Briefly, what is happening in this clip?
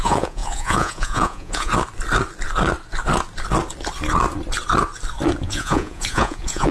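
Hard ice chunks bitten and crunched between the teeth, picked up close by a clip-on microphone.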